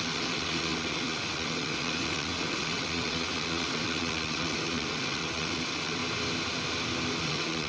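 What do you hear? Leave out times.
ATR 42-500 turboprop engine (Pratt & Whitney PW127E) running steadily with its propeller turning while the aircraft stands still. It is a constant drone with several held tones under a broad rushing hiss.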